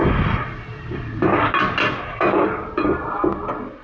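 Long metal slotted spoon scraping and clinking against a metal kadai while stirring frying onions and masala paste. The clinks come at uneven intervals, with the loudest about one and a half seconds in and near the end.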